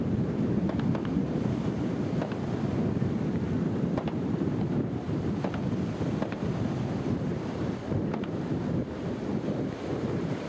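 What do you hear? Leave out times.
Steady wind noise on the microphone, with distant firework bangs and crackles scattered through it.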